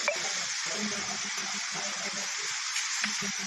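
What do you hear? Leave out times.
A steady hiss with a few light clicks and taps, from a chisel working the lock mortise in a wooden door frame.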